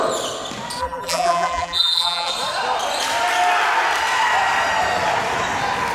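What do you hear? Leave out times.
Basketball game sounds in a gymnasium: a ball dribbling and bouncing on a hardwood court amid shouting players and crowd voices, echoing in the hall.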